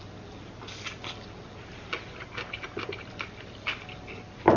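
Close-miked chewing of a mouthful of spaghetti: soft, wet mouth clicks and smacks, spread irregularly over a few seconds. A voice starts again just before the end.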